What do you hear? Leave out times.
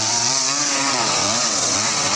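Stihl two-stroke chainsaw running at high revs while ripping a log lengthwise into planks, its engine pitch rising and falling as the chain works through the wood.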